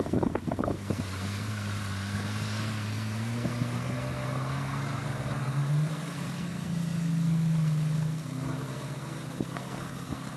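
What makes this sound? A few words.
car engine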